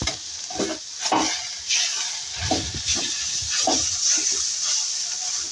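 Metal spatula scraping and knocking against a kadhai as coarsely ground soya chunk stuffing is stirred, in irregular strokes with the sharpest clank about a second in. Under it runs a light sizzle from the mixture frying in a little oil.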